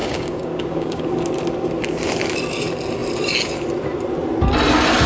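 Hardwood pellets rattling and the plastic bag crinkling as a metal cup scoops pellets out of the bag, with a louder rush of pellets near the end.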